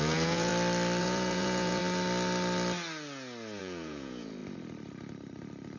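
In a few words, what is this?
brush cutter engine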